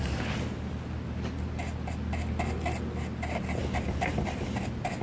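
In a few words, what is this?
brush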